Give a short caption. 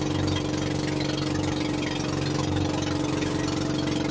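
Small fishing boat's engine running steadily at one even speed, with a constant drone and no change in pitch.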